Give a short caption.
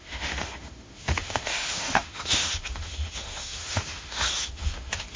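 Sheets of memo-pad paper rustling and sliding against each other as they are leafed through and fanned out by hand, in many short, irregular strokes.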